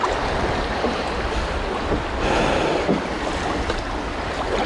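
Choppy river water lapping and slapping against a kayak's hull as it is paddled, with wind on the microphone and a few light knocks.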